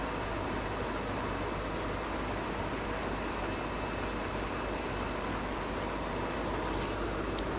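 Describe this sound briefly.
Steady churning and splashing of pond water from a paddlewheel aerator, with the low hum of its running motor.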